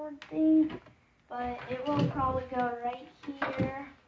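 Speech only: a person talking, with a couple of brief clicks among the words.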